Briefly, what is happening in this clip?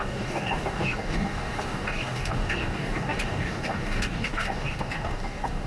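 Young partridge chicks peeping in short, high chirps, over and over.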